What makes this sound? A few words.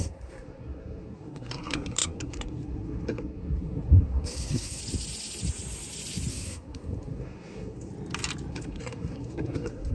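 aerosol spray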